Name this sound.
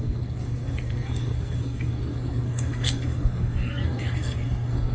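ambience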